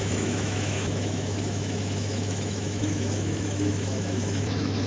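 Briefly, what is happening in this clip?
A steady low mechanical hum with an even hiss over it, its tone shifting abruptly several times.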